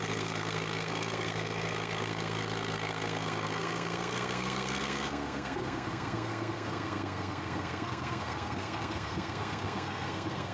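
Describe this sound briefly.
Four-cylinder engine of an antique McCormick Farmall tractor running hard while pulling a weight-transfer sled, its pitch sagging slowly as it lugs down under the growing load.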